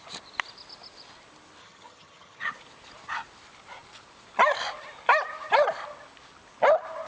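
A dog barking in short, high-pitched play barks, about five of them in the second half, while dogs tussle together.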